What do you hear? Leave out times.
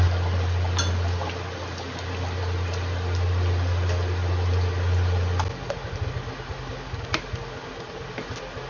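Thick tomato stew simmering in an aluminium pan while a wooden spatula stirs it, with scattered clicks and scrapes against the pan. A steady low hum runs underneath.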